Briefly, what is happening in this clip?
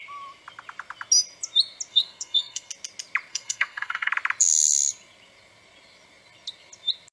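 A nightingale singing.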